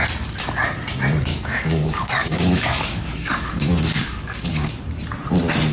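A pug and a basset hound puppy play-fighting: repeated short, low growls and grunts, with claws clicking and scrabbling on a hardwood floor.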